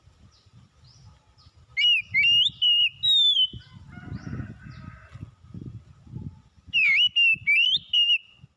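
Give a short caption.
Oriental magpie-robin singing.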